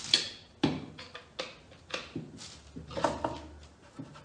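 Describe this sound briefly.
Bar clamps being fitted and tightened on a glued-up walnut box: a string of sharp clacks and knocks as the metal clamp parts strike the wood, with brief scraping between them.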